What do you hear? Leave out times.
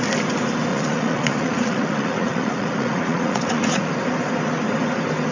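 Rooftop ventilation machinery running with a steady hum. Over it come a few short scrapes and clicks as a gloved hand works granular oil absorbent through an oily puddle on the roof membrane.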